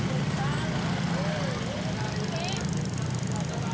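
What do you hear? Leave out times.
Street traffic of motor scooters and motorcycles passing close by, a steady engine noise, mixed with the chatter of a crowd of people.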